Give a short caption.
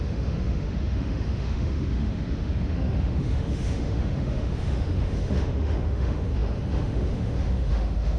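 Autorack freight cars rolling past close by: a steady heavy rumble of steel wheels on rail.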